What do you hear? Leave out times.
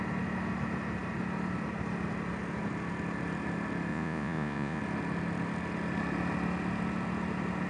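Honda CRF250L's single-cylinder four-stroke engine running as a steady drone at an even cruising speed, heard on board the bike along with wind and road noise.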